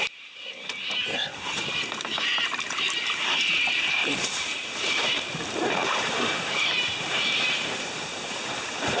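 Scuffs, knocks and light splashing as a person climbs from a sandy riverbank into a canoe and settles into the seat.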